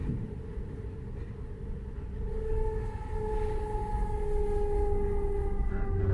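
ÖBB class 4020 electric multiple unit heard from inside the passenger car: steady rumble of the wheels on the rails, with an electric whine that sets in about two and a half seconds in and slowly falls in pitch.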